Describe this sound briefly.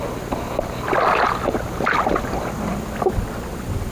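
A fishing lure worked across the surface of a pond on a baitcasting rod.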